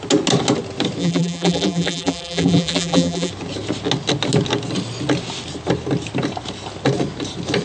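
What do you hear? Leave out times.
Irregular clicks, taps and rattles of small metal parts being handled: screws and a screwdriver working against an aluminium e-brake pedal cover as it is bolted onto the pedal.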